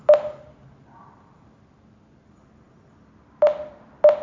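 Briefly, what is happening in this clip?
Smartphone acoustic variometer app beeping.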